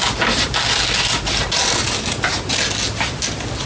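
Scissors cutting through paper: a run of faint, irregular snips as circles are cut from a sheet.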